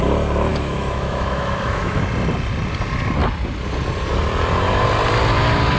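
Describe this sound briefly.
Scooter engine pulling away and accelerating uphill, its pitch climbing and dropping with the throttle, over a rumble of wind on the microphone.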